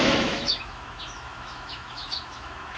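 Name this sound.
steam whistle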